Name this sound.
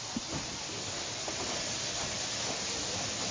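steam train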